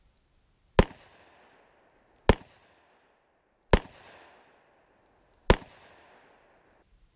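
Four shots from a Smith & Wesson Model 637 snub-nose .38 Special revolver firing Corbon +P ammunition, about a second and a half apart, each followed by an echo that fades over about a second.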